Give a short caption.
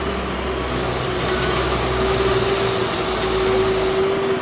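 Heavy diesel trucks driving past, their engines running with a steady, slightly wavering whine.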